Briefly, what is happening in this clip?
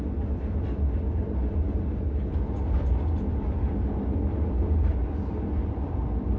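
Blackpool Balloon double-deck tram 700 running along its track, heard from inside the front cab: a steady, loud rumble of motors and wheels on rail.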